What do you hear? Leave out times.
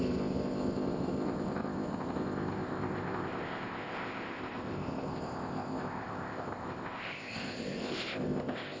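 Multirotor drone's brushless motors and propellers whining, picked up by the onboard camera with rushing air noise over the microphone.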